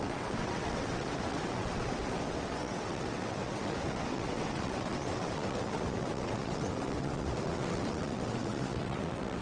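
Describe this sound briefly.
Steady rushing of sea surf and wind.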